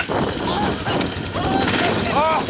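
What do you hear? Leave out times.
Shrill, high-pitched laughter in short bursts.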